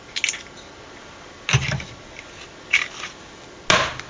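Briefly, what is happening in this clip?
Eggs cracked on the rim of a ceramic bowl.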